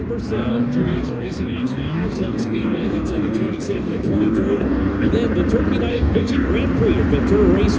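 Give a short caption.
Several midget race car engines running around a dirt track.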